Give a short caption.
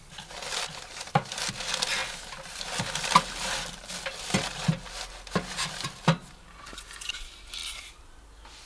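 Split firewood logs being pushed by hand into the firebox of a steel cauldron stove: irregular wooden knocks and scrapes of log against log and against the metal.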